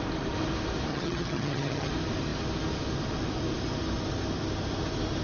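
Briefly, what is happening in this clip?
Steady engine and airflow noise inside a turboprop airliner's cockpit on final approach, a constant low drone with a faint steady hum.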